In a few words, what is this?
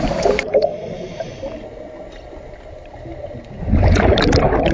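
scuba bubbles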